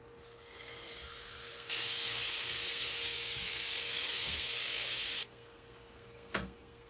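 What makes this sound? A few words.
food frying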